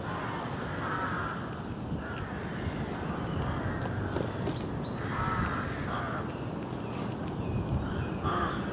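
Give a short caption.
Wild birds calling in woodland.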